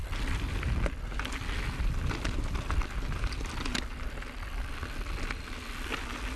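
Wind rumbling on the camera microphone over the rattle and crunch of an Intense Carbine 29er mountain bike rolling over rocky singletrack, with several sharp clicks and knocks from the bike and trail.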